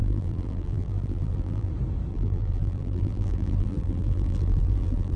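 Inside a semi-truck's cab while cruising in traffic at about 30 mph: a steady low rumble of engine and road noise, with one brief click near the end.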